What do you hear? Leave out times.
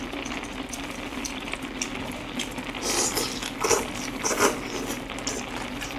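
Chicken-and-rice porridge simmering in a large hot pot, a steady low bubbling.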